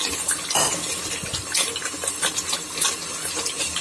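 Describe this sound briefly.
Wooden spatula stirring thick chicken curry gravy in a pot: wet stirring with scattered light knocks against the pot.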